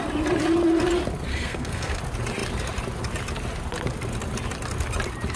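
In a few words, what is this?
pigeon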